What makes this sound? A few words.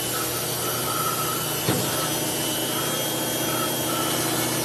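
CNC router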